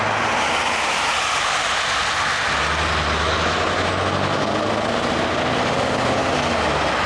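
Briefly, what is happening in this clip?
Scania R500 truck's V8 diesel engine pulling away and accelerating through the gears: the engine note climbs, drops back at each shift and climbs again, over steady road and tyre noise.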